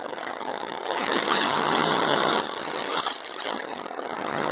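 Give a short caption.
Small sea waves washing and lapping in the shallows.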